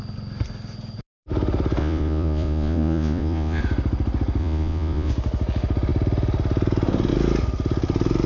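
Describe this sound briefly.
Dirt bike engine working under load on rough ground, with repeated bursts of throttle.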